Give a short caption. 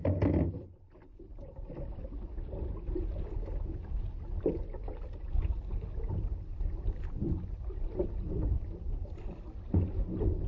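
A lightweight canoe being paddled through choppy water in strong wind: wind on the microphone and water against the hull make a steady low rush.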